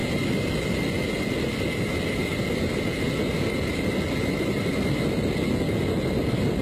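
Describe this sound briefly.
Large jet airliner taking off: a loud, steady rush of engine noise and airflow with a thin high whine over it, heard from under the fuselage as the plane leaves the runway and climbs.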